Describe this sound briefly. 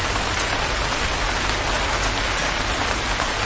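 Steady rain falling on leafy trees: an even hiss, with now and then a single louder drop ticking close by.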